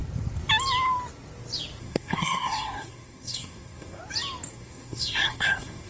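Cat meowing about five times, the last two in quick succession.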